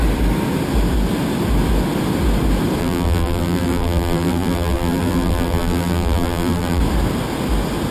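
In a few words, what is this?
surf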